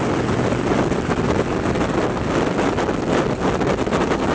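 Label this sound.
wind noise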